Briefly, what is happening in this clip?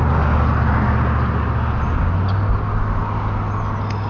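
A car passing on the road.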